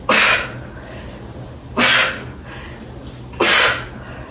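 Three sharp breaths out, one on each twist of the dumbbell, evenly spaced about a second and a half apart: a person exhaling hard with the effort of Russian twists.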